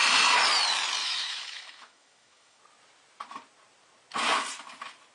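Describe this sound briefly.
Electric drill spinning a hole saw as it cuts holes through the wall of a plastic bucket and its liner.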